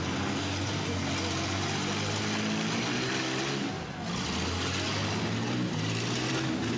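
Several six-cylinder demolition derby car engines running and revving at once, their pitch stepping up and down as the drivers accelerate and back off.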